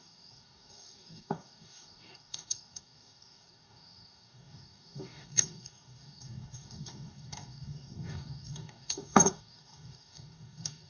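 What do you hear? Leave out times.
Metal hand tools, open-ended spanners and sockets, clinking and knocking against each other and a wooden bench.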